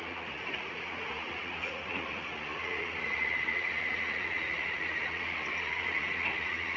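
Caterpillar long-reach crawler excavator running, its diesel engine giving a steady low hum under a continuous high whine as the machine shifts on its tracks. The whine grows stronger a few seconds in.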